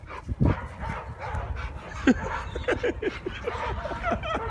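Dogs yipping and barking: a rapid run of short, high cries that fall in pitch, starting about halfway through, several a second.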